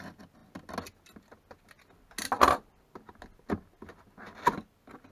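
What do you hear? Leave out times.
A cardboard box being opened by hand: the tape along the lid slit and the flaps worked loose, giving a run of irregular scrapes and rustles.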